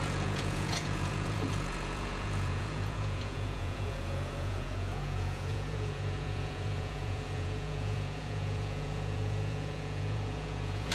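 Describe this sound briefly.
Log truck's diesel engine running steadily while its knuckle-boom loader unloads logs.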